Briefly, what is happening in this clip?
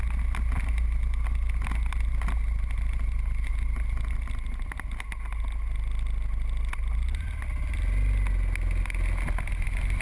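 Motorcycle riding along at steady speed, its engine running under heavy wind rumble on the bike-mounted microphone.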